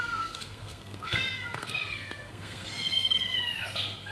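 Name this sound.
cat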